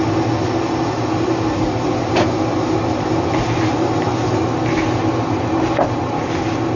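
A steady low mechanical hum underneath the sound of a gloved hand tossing raw chicken wings in a plastic mixing bowl. Two sharp knocks stand out, about two and five and a half seconds in, the second one louder.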